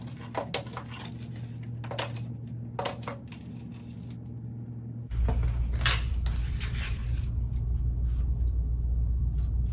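Scattered light clicks, rustles and clattery knocks of paper bulletin-board border strips being handled and pressed up along the top of a whiteboard, with one sharp knock about six seconds in. A steady room hum underneath grows louder about five seconds in.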